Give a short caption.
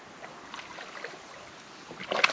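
Hooked fish thrashing and splashing at the water's surface close to the bank.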